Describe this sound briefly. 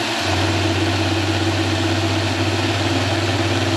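Ninja countertop blender blending a nut, oat and milk drink mixture in three runs.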